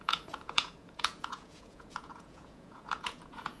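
Light plastic clicks and taps as a magnetic charging cable is handled and its USB plug is pushed into a power bank. About a dozen short scattered clicks, with more in the first second and near the end.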